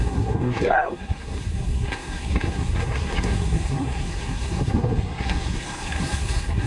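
Wind buffeting the microphone and the rumble and rattle of a mountain bike descending a trail. About half a second in comes one short whoop that rises and falls in pitch.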